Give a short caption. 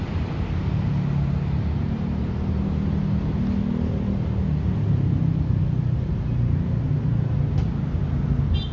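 Steady city road traffic with a low engine drone as a Transjakarta city bus pulls away down the busway lane.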